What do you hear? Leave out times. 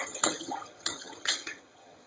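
Shallow bathwater splashing and sloshing in irregular small bursts, stirred by a baby's hands in an inflatable tub, with quieter stretches between.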